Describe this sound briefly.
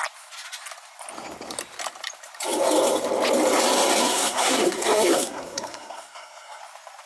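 Pliers and hand tools working on small-engine parts: scattered clicks, taps and light metal clatter.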